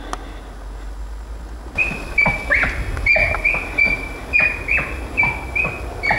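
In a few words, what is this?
dog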